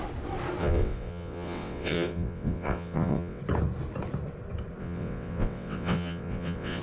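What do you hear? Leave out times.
Tile and trim pieces being handled and set against the wall, with scattered knocks, clicks and light scraping as a pencil marks the trim.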